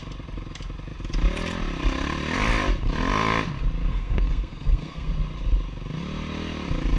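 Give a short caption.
Honda dirt bike engine running hard under a rider on a trail, the throttle rising and falling.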